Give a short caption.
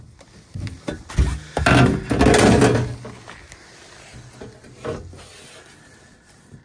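Plastic thumb knobs on a gas furnace's sheet-metal door panel being turned and the panel handled: a series of clicks and knocks.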